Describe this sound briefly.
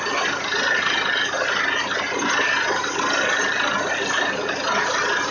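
Borewell drilling rig running steadily: a continuous, dense mechanical noise from the rig's engine and drilling gear that holds level without a break.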